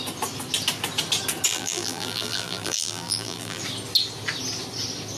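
Metal wire bicycle-style basket on a motorbike rattling and clicking as a baby macaque is put into it and clambers on the mesh: a quick irregular run of sharp rattles over a few seconds, the loudest about one and a half, two and a half and four seconds in.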